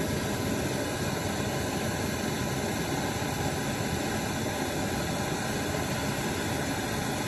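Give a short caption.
Gas brazing torch burning with a steady hiss while a copper filter-drier joint on a refrigerator's refrigerant line is heated and brazed.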